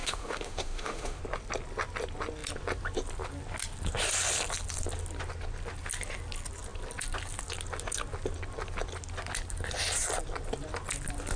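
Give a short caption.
Close-miked eating: biting, tearing and chewing meat off a piece of curried chicken, with many sharp wet mouth clicks and smacks.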